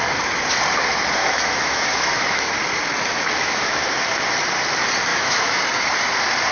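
Steady wash of city street traffic noise, with a few short sharp clicks.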